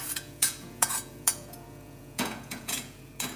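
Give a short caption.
Steel spoon scraping and clinking against a stainless steel kadhai as dry-roasted onion and coconut masala is scooped out and tipped into a steel mixer-grinder jar: a run of irregular clinks and scrapes.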